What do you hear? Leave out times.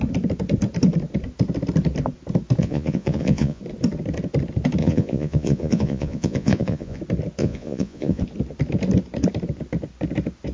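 Typing on a computer keyboard: a fast, irregular run of dull, muffled key clicks with short pauses between bursts.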